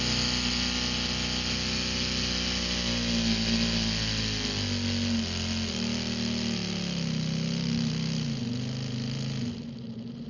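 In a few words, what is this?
toy engine model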